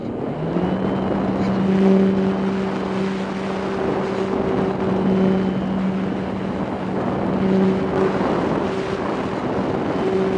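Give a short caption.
RC airplane's motor and propeller droning steadily, heard from a camera on board, with wind rushing over the microphone.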